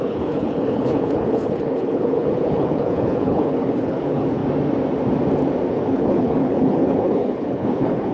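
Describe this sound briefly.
Madrid Metro Serie 8400 (first batch) trains running past the platform: a steady rumble of wheels on rail that grows louder through most of the stretch.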